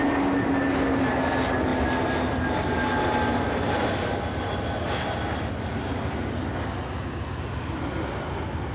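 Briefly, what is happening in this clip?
Airbus A320-family jet airliner passing on landing.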